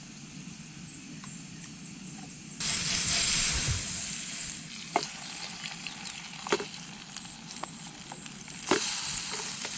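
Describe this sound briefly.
Food frying in a hot pan.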